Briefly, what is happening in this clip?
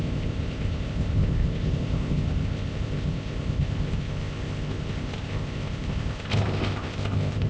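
Rain on a car's windscreen and body, heard from inside the cabin, over the steady low hum of the engine and tyres on the wet road.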